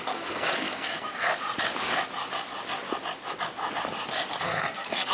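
A small spaniel playing at fighting a plush leopard-cub hand puppet: quick, irregular breathy sounds and mouthing noises from the dog, several a second.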